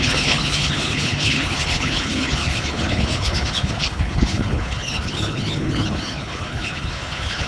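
A large flock of gulls calling over the water: many short, overlapping cries, busiest about four and a half to five and a half seconds in, over a steady low rumble.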